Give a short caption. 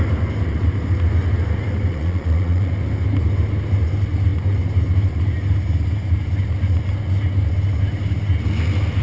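Off-road vehicle engine idling with a steady low rumble, heard through a vehicle-mounted camera.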